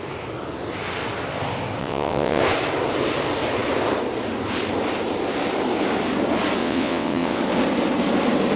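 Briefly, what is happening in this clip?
Jet roar of a Sea Harrier FA2's Rolls-Royce Pegasus turbofan as it flies past in a display.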